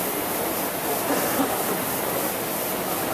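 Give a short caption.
Steady, dense rushing noise of an indoor rowing race hall: many Concept2 air-flywheel rowing machines spinning under hard strokes, mixed with the din of the crowd.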